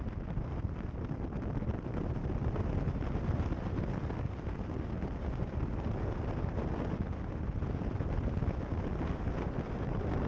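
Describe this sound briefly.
Steady, heavy wind noise on the microphone of a motorcycle moving at road speed, with the motorcycle and road noise underneath.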